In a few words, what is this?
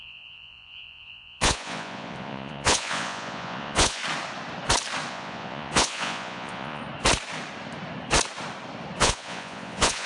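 rifle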